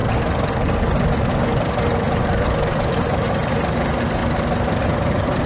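Red Farmall tractor's four-cylinder engine running at low speed with a steady, rapid beat as the tractor drives slowly past.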